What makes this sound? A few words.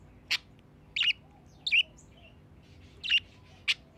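budgie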